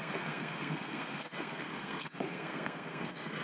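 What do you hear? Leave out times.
Spinning reel being cranked on a lure retrieve.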